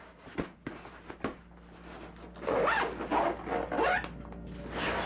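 Zips of a camera backpack being pulled shut in several quick strokes, after a few short knocks of handling the bag.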